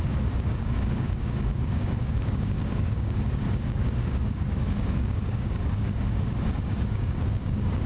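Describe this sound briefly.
Steady low drone of a turboprop airliner's engines and propellers heard from inside the cabin, on approach with the landing gear down.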